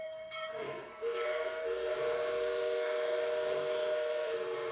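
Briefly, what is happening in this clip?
Model locomotive's sound system sounding a multi-note train whistle: a run of short blasts.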